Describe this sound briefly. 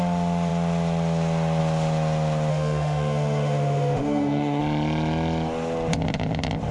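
Hyundai Elantra N's turbocharged 2.0-litre four-cylinder accelerating hard through the gears. The engine note climbs and drops sharply at each quick dual-clutch upshift, several times in a row.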